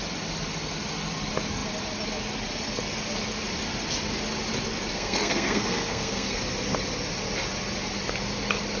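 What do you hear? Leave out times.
A heavy machine's engine running steadily at idle, a constant low hum with a few faint ticks.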